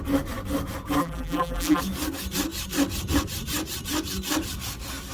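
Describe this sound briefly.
Hand saw cutting through wood in quick, even back-and-forth strokes, in three runs with short pauses between them.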